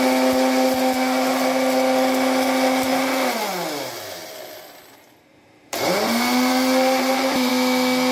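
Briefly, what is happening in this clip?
Electric mixer grinder grinding dry-roasted whole spices. After a few faint knocks.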